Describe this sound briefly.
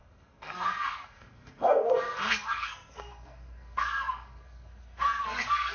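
Domestic goose honking repeatedly.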